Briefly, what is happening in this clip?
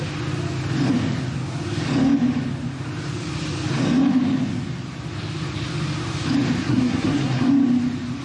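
Bajaj Dominar 250's single-cylinder engine running at idle.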